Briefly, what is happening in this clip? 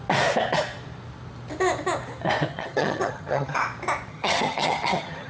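Breathy, gasping laughter in short bursts, in several runs separated by brief pauses.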